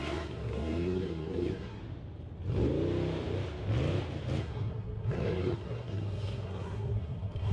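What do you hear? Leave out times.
Rock bouncer's engine revving hard, its pitch surging up and down with the throttle.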